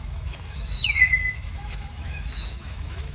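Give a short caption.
Birds calling in the forest.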